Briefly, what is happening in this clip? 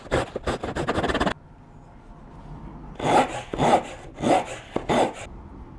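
Fine-toothed handsaw, held flat under a stack of spacer boards, sawing back and forth through a small softwood block to cut a tenon.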